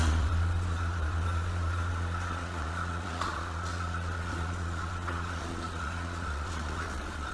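Milking parlour machinery running: a steady low hum with a steady higher whine. A loud hiss dies away in the first half-second, and there are a couple of light clicks about halfway through.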